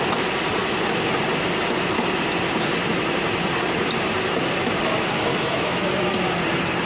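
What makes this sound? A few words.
cooking wok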